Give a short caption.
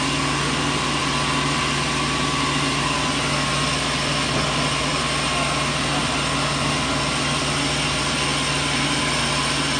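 Band sawmill running steadily with a constant mechanical drone.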